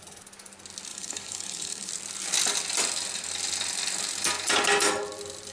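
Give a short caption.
Bicycle drivetrain turned by hand on a work stand: the chain runs over the chainring, cassette and derailleur.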